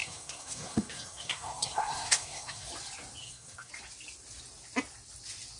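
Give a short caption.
Lele catfish crowding and thrashing at the surface of a concrete pond as they take fish food.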